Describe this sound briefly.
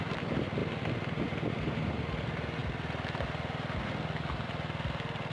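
A motor vehicle's engine running steadily while driving along a rough gravel track.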